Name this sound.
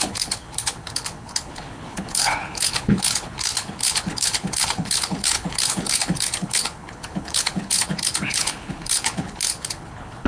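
ratchet wrench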